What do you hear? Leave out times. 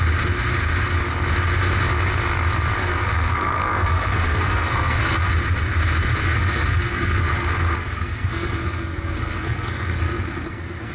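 Kawasaki motorcycle running at road speed, heard from on the bike: steady engine drone under heavy wind noise.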